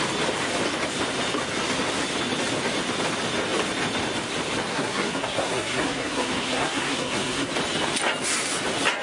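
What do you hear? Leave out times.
Cab of Tweetsie Railroad No. 12, a narrow-gauge 4-6-0 steam locomotive, on the move.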